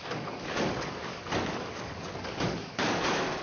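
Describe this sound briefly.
Car crashing and rolling over.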